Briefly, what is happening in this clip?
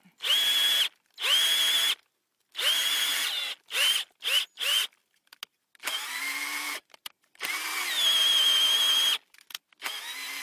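Power drill boring a tap hole into a maple trunk. The motor whine starts and stops in about ten bursts, some short.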